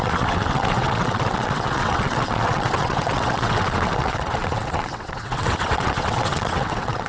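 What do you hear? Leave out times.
Homemade RC car running over a rough concrete lane, picked up by its onboard camera.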